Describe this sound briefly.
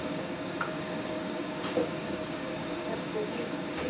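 A steady mechanical hum with a faint even whine, like a kitchen fan or appliance running, under a few light clicks of utensils and cookware.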